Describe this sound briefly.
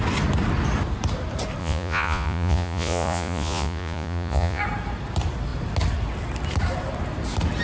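Hands and sneakers slapping and scuffing on asphalt during a crawling floor movement.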